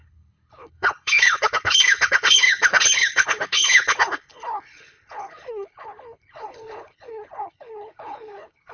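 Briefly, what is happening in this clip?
A pair of grey francolins (teetar) calling.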